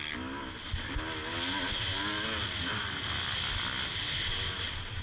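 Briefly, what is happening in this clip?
2007 Suzuki RM 250 two-stroke single-cylinder motocross engine under riding load, its pitch rising and falling again and again as the throttle is opened and closed through the corners.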